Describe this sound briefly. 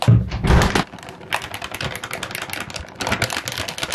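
Plastic bag of shredded cheese crinkling and rustling as the cheese is shaken out onto a nonstick grill tray.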